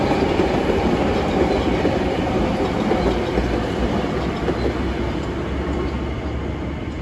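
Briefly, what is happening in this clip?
Passenger train passing on the rails, its wheels running over the track.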